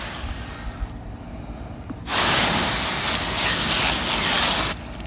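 Pistol-grip garden hose nozzle spraying a jet of water onto a cleaned crappie, a steady hiss. The spray eases off about half a second in, then comes back loud for about two and a half seconds and cuts off suddenly.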